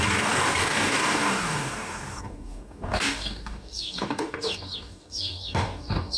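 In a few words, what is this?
food processor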